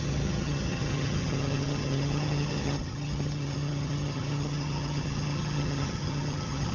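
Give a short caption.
Ducati Monster 900's air-cooled L-twin engine running under way on a ride, its pitch rising and falling with the throttle.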